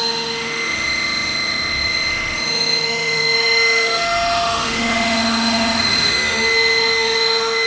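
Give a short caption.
Radio-controlled scale Gazelle model helicopter with a fenestron tail rotor in flight: a steady high whine from its rotors and drive. It grows louder.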